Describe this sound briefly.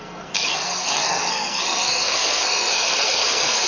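Corded electric drill with a 2-inch core bit grinding a hole through a sheet of glass: a steady motor whine under a gritty, hissing grind.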